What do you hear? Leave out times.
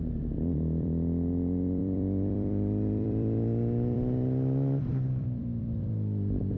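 Suzuki GSX-R sport bike engine ridden at low speed, its revs climbing and dropping several times with throttle and gear changes.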